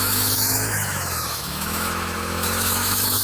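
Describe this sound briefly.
Petrol brush cutter, its blade fitted with a steel frame for harvesting rice, running steadily as it cuts standing rice stalks.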